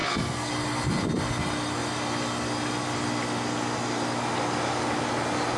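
Steady mechanical hum with several held tones, like a motor running, with a brief rustle just after the start.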